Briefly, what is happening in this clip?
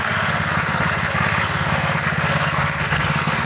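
Mini tiller (cultivator) with a small engine, running steadily as the machine is walked along behind its handlebars.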